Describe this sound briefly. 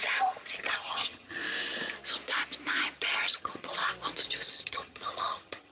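Two people talking in whispers, in short hushed phrases.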